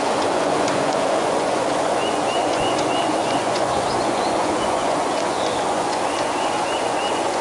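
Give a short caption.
G-scale model freight cars on metal wheels rolling past, a faint steady rolling sound with scattered clicks.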